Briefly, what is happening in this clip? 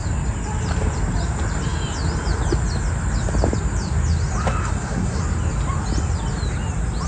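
Outdoor ambience of many small birds chirping and calling over a steady low background rumble.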